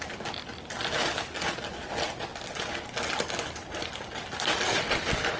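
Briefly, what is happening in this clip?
Thin clear plastic polybag crinkling and rustling in irregular bursts as hands open it and slide a t-shirt out.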